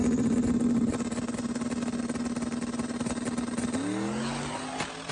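High-powered drag-racing engine held at high revs with a rapid stutter, then dropping off sharply about a second in. Near the end another engine revs up and holds at a steady higher pitch.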